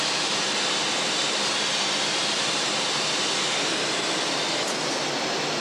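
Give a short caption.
A-4 Skyhawk's J52 turbojet running steadily.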